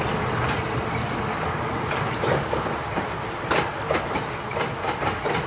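Old electric box motor's steel wheels rolling slowly on jointed track as it is moved unpowered: a steady low rumble with sharp clicks over the rail joints, coming more often in the second half.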